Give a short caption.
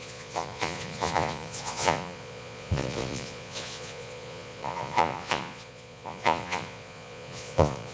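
Small cardboard boxes being handled and set down on the sloped chutes of an automated dispenser's loading station.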